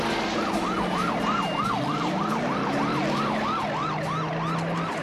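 Police patrol car siren in a fast up-and-down yelp, starting about half a second in at roughly three sweeps a second, over the car's engine running and revving.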